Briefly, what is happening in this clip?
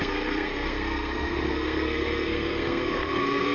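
Go-kart engine heard from onboard, climbing in pitch as it accelerates along each straight and dropping away when the throttle is lifted for the corners, several times over.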